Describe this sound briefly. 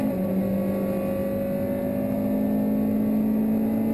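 Honda Civic Type R (EP3) 2.0-litre i-VTEC four-cylinder engine heard from inside the cabin, pulling hard at high revs with its pitch slowly climbing.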